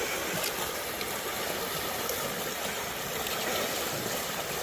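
Steady rush of a cold snowmelt river or creek flowing.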